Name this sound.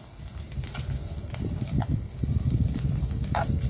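spoon in pan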